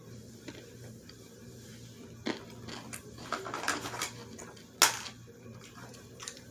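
Chewing a sour pickle: scattered crunches and mouth clicks, a short cluster of them around the middle, and one sharp click, the loudest sound, about four and a half seconds in.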